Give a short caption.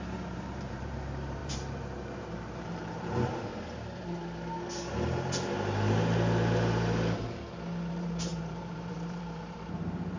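A vehicle engine running steadily, its low hum stepping down and back up in pitch a few times, with scattered sharp clicks and knocks.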